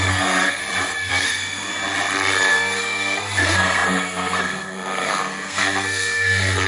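SAB Goblin Kraken RC helicopter with a three-blade main rotor in aerobatic flight: a steady low rotor hum under a high motor and gear whine, swelling loud every one to three seconds as the blades bite through flips.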